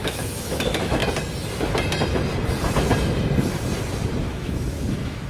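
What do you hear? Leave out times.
Freight train wagons rolling past, their wheels clicking over the rail joints in quick runs over a steady rumble.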